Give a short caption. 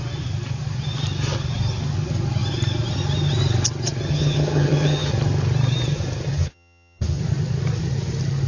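Outdoor ambience.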